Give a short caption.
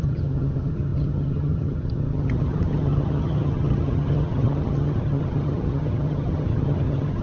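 Shinkansen bullet train cabin noise while running at speed.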